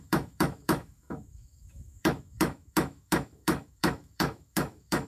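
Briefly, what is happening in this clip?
Hammering on wood.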